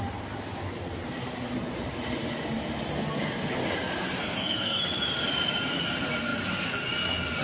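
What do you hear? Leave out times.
Rubber-tyred Mexico City Metro train pulling into a station and braking to a stop.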